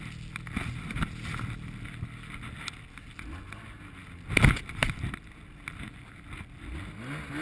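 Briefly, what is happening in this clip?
Snowmobile engine revving up and down through deep powder.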